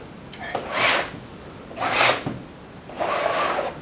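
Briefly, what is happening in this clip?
Brush strokes on a stretched canvas.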